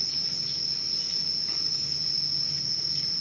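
Insects trilling in a steady, unbroken high-pitched drone, with a faint low hum underneath.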